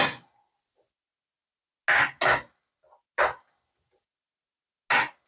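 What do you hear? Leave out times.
A spoon scraping and knocking against a non-stick frying pan while stirring and tossing shredded chicken.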